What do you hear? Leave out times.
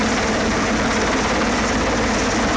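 Coastguard search-and-rescue helicopter hovering close overhead during a winch drill, its rotor and turbine engines running loud and steady with a constant hum.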